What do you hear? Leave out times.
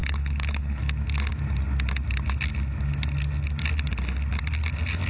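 Polaris snowmobile engine running steadily as the sled is ridden over snow, a constant low drone.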